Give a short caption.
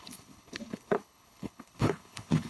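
Hooked rainbow trout splashing and thrashing as it is scooped into a wooden landing net and lifted out: a string of irregular splashes and knocks.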